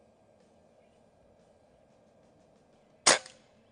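A single shot from a .22 Beeman QB Chief pre-charged pneumatic air rifle a little over three seconds in: one sharp crack with a short ringing tail.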